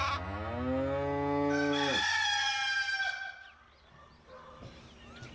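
A cow mooing, its call rising in pitch and cutting off about two seconds in, overlapped near its end by a rooster crowing.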